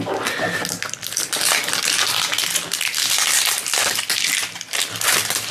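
Thin plastic wrapper crinkling and tearing as it is peeled off a small plastic blind-box toy can, a dense, irregular crackle that starts about a second in.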